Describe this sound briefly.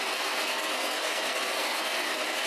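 Spirit box sweeping through radio frequencies, putting out a steady rush of radio static.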